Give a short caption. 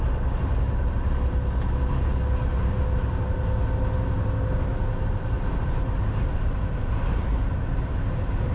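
Semi-truck driving at highway speed: a steady low rumble of engine and road noise, with a constant hum of a few fixed tones over it.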